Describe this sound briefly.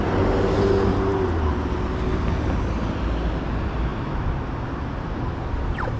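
Road traffic on a city street: a steady hum of car engines and tyres.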